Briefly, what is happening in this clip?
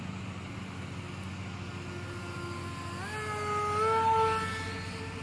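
Electric motor and propeller of a small foam RC airplane in flight.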